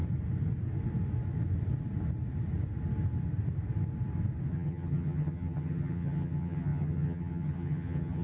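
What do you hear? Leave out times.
Boeing 787 Dreamliner cabin noise at a window seat beside the engine, heard during the low descent towards landing. It is a steady, deep roar of engine and airflow with a faint steady hum on top.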